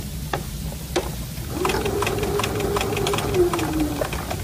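Sewing machine stitching a seam: the motor runs up about two seconds in, hums steadily, and slows to a stop near the end, with a few light clicks before it starts.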